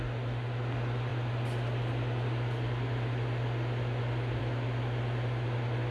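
Steady low hum under an even hiss, with no other event: background room noise.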